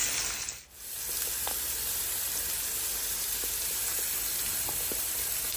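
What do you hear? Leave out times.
Two eggs frying over fried potatoes in a pan: a steady sizzle with a few small pops.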